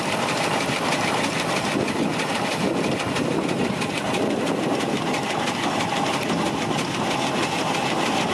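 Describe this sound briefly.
Fowler steam ploughing engine working, its winding drum hauling in the steel plough cable: a steady, dense clatter of gearing and machinery under load.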